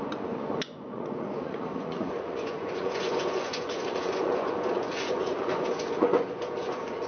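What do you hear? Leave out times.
Steady running noise inside a moving passenger train carriage, a hum with scattered small clicks and knocks.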